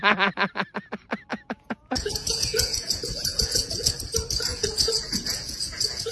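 A quick run of short pitched calls from a small dog, about eight a second, fading out over the first two seconds. Then a spotted wild-type cat, mouth open, calls in rapid repeated chirps, about four a second, over a steady hiss.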